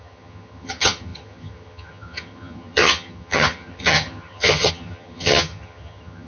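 Silver duct tape being pulled off the roll in short tugs: one loud rip about half a second in, then five more in quick succession over the next three seconds.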